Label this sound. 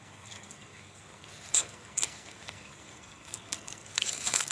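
footsteps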